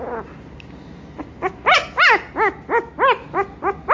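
Very young puppy giving a run of high little yips, short calls that rise and fall in pitch, about two to three a second, starting about one and a half seconds in.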